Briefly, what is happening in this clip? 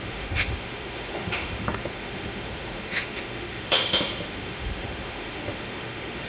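Kitchen knife scraping and slicing a raw carrot held in the hand, a string of short scrapes and clicks, with a few soft knocks on a wooden cutting board.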